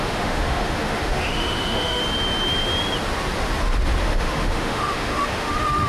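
Steady rushing of white water pouring over a river weir. A high, steady whistle-like tone sounds for under two seconds about one and a half seconds in, faint distant voices come later, and a brief low rumble comes about three and a half seconds in.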